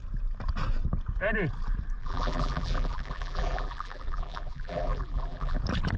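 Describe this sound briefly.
Water gurgling, splashing and sloshing around a diver's camera as he swims with a speared fish, muffled and irregular.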